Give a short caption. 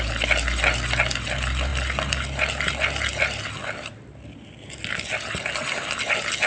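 Salt dough of flour, salt and too much water being stirred in a bowl: quick wet scraping and squelching.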